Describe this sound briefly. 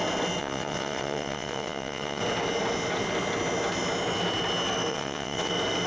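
Steady mechanical hum of running machinery with several constant high-pitched whines.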